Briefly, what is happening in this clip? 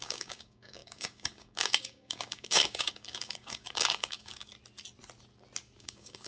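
Foil Pokémon card booster pack crinkling and tearing as it is opened by hand.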